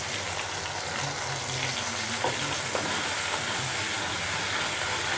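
Puréed tomato sizzling in hot oil and ginger-garlic paste in a frying pan, stirred with a spoon, with a light click of the spoon against the pan about two and a half seconds in.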